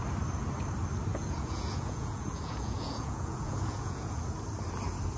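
Outdoor ambience: a steady high-pitched insect drone over a low rumble, with one sharp click near the end.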